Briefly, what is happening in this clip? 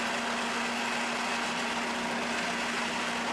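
Engine running steadily at a constant speed, a continuous drone with an even hum and no changes in pitch.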